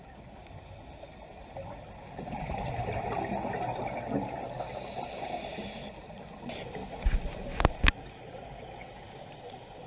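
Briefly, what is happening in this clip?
Scuba regulator breathing heard underwater.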